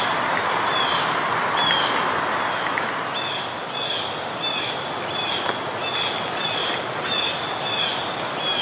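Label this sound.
bird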